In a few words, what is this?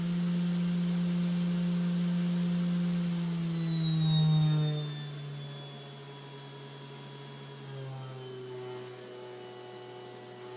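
spindle motor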